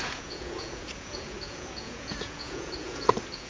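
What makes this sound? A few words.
insect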